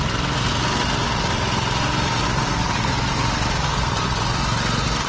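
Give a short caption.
Tennis ball struck by rackets during a rally.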